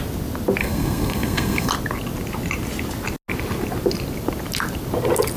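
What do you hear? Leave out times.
Close-miked eating of curry rice: a spoon scraping and knocking on a ceramic plate.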